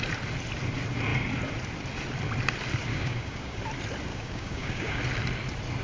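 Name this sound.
kayak paddling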